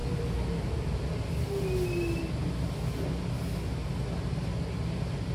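Running noise inside a Hankyu 8300-series commuter train car: a steady low rumble from the wheels and underfloor equipment as the train moves slowly alongside a platform, with a brief falling tone about one and a half seconds in.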